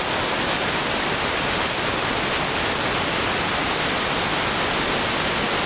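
Steady, even hiss from the model rocket's small onboard camera microphone, with no other sound.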